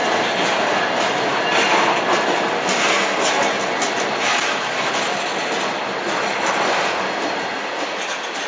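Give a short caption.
CN diesel freight locomotive passing close by.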